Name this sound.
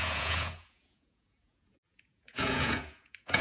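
toy motor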